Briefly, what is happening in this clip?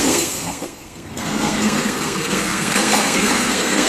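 Plastic wheels of a toddler's foot-to-floor ride-on toy car rolling and rumbling over a hard floor.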